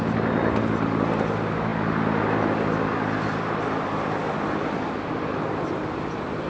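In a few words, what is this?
engine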